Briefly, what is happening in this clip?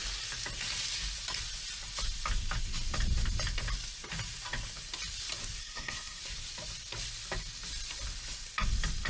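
Diced shallot and chopped sausage sizzling in a nonstick frying pan on a portable camp stove.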